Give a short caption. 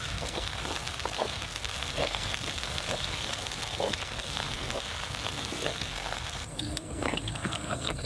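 Red spice paste frying in oil in a blackened wok over a wood fire: a steady sizzle with crackle, stirred with a wooden spatula.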